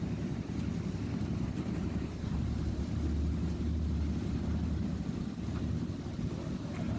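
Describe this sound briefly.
A small engine running steadily on a concrete-pour site, low-pitched and even, with faint scrapes and knocks of hand tools working the wet concrete.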